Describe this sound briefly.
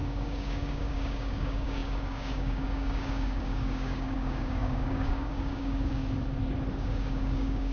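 Small boat's outboard motor running steadily under way.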